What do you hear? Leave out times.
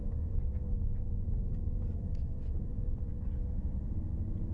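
Steady low rumble of a car driving, engine and road noise heard from inside the cabin, with a faint steady hum over it.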